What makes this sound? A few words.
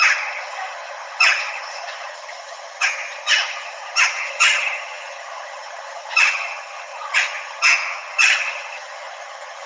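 jackdaw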